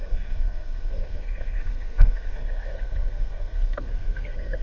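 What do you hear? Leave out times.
Muffled underwater water noise picked up by a camera below the surface: a steady low rumble with irregular, dull sloshing of moving water.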